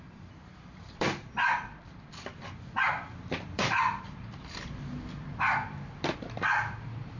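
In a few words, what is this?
dog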